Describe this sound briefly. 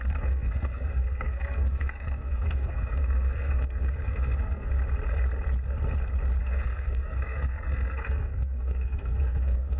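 Steady heavy wind rumble on the microphone of a mountain bike in motion, over the hiss and rattle of knobby tyres rolling along a packed dirt and gravel trail, with an occasional light click.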